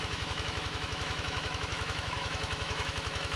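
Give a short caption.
Kubota two-wheel hand tractor's single-cylinder diesel engine chugging steadily at an even, fast beat as it pulls a plow and cage wheels through a flooded rice paddy.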